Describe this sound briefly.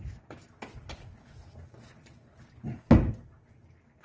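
Glass jars and bottles being handled on a kitchen counter: a run of light clicks and knocks.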